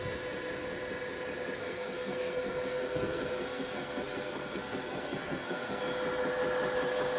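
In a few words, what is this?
mixer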